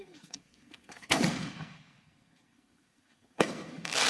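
Fireworks exploding: two loud bangs about two seconds apart. The first, about a second in, dies away over most of a second; the second is sharp and comes near the end.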